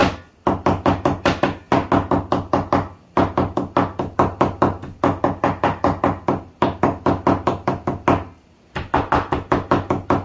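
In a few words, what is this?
knife chopping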